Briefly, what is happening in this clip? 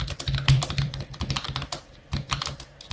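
Fast, continuous typing on a Cherry G84-4100 compact keyboard with Cherry ML key switches: a dense run of key clacks.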